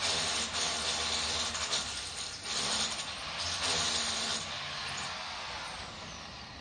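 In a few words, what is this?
power drill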